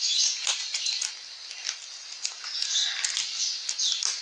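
Hands rubbing and stretching a latex balloon as it is peeled off a small plastic doll: soft rubbery rustling with a few sharp little clicks.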